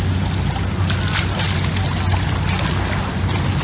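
Water lapping and splashing against a concrete pier at the sea's edge, with a steady low hum underneath.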